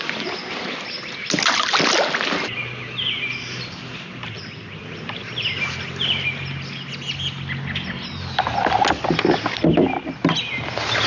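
Knocks and bumps on a fishing boat, a run of them near the end with the loudest about nine and a half seconds in, over birds chirping and a low steady hum. A short rush of noise comes about one and a half seconds in.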